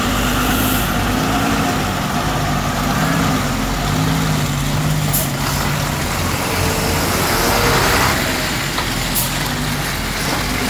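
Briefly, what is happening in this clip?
Diesel engines of heavy trucks, including a tanker truck, running at low speed as they crawl past close by, their pitch wavering. A few short sharp sounds and hisses, typical of air brakes, cut in over the engines.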